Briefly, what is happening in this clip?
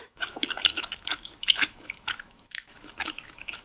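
Close-miked eating sounds: crunchy bites and wet chewing.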